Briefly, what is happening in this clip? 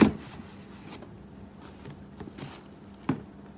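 Sneakers and a cardboard shoebox being handled: rustling and crinkling, with scattered soft knocks and taps.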